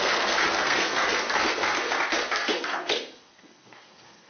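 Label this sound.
audience applause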